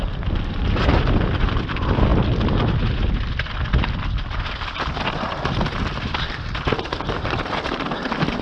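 Mountain bike descending fast over loose rocky scree: tyres rumbling and crunching over stones, with wind buffeting the microphone and many sharp rattles and knocks from the bike over the rough ground.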